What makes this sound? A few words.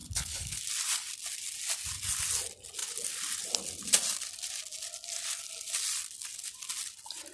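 plastic bag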